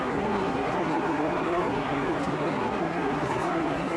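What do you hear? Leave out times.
Steady cabin noise of an Airbus A340-600 in flight.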